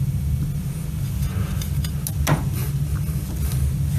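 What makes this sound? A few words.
hand tools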